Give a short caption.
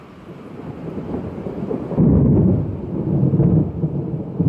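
Thunder following a lightning flash.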